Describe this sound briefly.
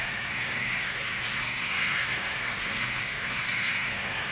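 Pressure washer jet spraying brick: a loud, steady hiss of water over a constant engine hum.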